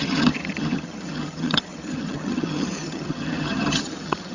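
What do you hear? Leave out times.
Rough, low rustling of leafy brush and footsteps as a person pushes through waterside vegetation, with a few sharp clicks.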